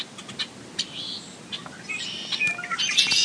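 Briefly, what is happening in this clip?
Small birds chirping and calling: many short high chirps.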